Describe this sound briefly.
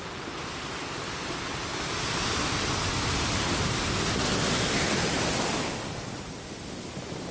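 Sea waves surging in, two big swells.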